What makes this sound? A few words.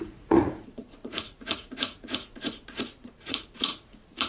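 knife chopping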